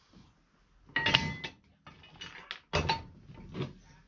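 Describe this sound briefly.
A series of hard knocks and thumps while a rebuilt, bucket-widened wheel is fitted onto the axle of a Peg Perego John Deere ride-on toy tractor.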